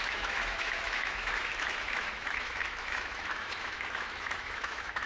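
Audience applauding: a dense, even patter of clapping that thins out and grows quieter near the end.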